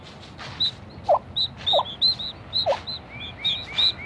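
Wild turkey poults peeping in many short, high chirps, with a few lower calls from the hen, three of them about a second apart, as she leads her days-old brood.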